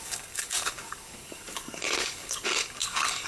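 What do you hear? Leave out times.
Mouth crunching on a thin, hard octopus senbei cracker.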